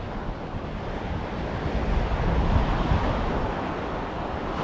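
Ocean surf breaking and washing up the beach, swelling a little about halfway through, with wind rumbling on an unshielded microphone.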